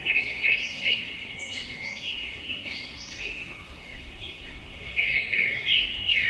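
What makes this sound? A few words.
bird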